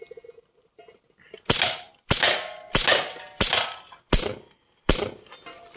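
Crosman C11 CO2 BB pistol fired six times in a quick, even string, a sharp pop about every two-thirds of a second, starting about one and a half seconds in.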